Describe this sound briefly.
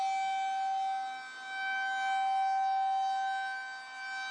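Federal Signal 2001-SRNB rotating electromechanical outdoor warning siren sounding a steady single-pitch tone, the Full Alert signal.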